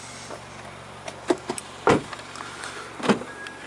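Handling knocks and taps from a handheld camera being moved, three sharper ones with the loudest about two seconds in, over a steady low hum.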